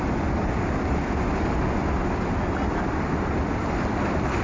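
Steady wind rumbling on the phone's microphone over choppy sea surf washing against shore rocks.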